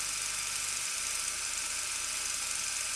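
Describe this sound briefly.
Super 8 film projector running: a steady, unbroken mechanical whir.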